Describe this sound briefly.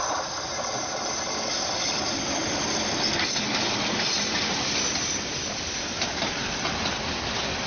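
Passenger coaches of a train passing close by, steel wheels clattering over the rails inside a steady rush of running noise.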